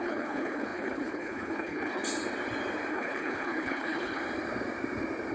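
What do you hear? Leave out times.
Container freight train's wagons rolling past: a steady noise of wheels running on the rails.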